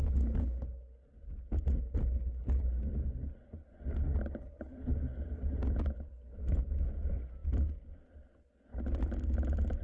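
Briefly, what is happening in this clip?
Mountain bike descending a rough dirt and rock trail: wind buffeting the microphone over the tyre noise, with frequent rattles and knocks from the bike over bumps.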